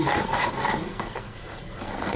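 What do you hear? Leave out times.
A spoon stirring thick gochujang marinade in a plastic tub, with wet squelching from the sticky paste and a few light clicks of the spoon.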